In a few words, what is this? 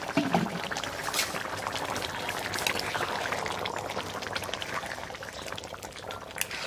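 simmering curry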